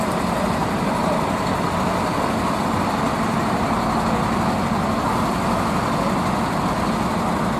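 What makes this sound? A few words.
truck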